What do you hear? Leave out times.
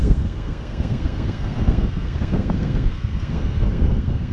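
Wind and rain of an approaching storm, with gusts buffeting the microphone.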